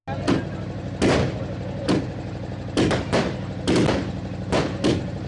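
Firecrackers bursting one after another, about nine sharp bangs at uneven intervals, over a steady low hum.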